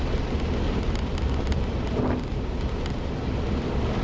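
Steady low rumble of a 2004 Suzuki Jimny driving slowly along a waterlogged grass track, heard from inside the cabin, with a few faint light ticks over it.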